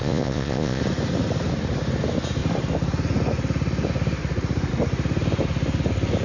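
Motorcycle engine running steadily on the move, with a fast, even chug.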